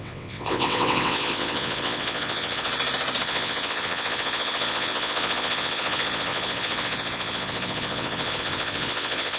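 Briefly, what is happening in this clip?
Hydraulic breaker on a John Deere 50D compact excavator hammering concrete with rapid, continuous blows.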